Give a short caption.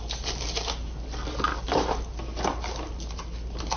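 Handling noise of a rolled diamond painting canvas being slid into a clear plastic sleeve: scattered rustling of plastic and paper with a few soft taps.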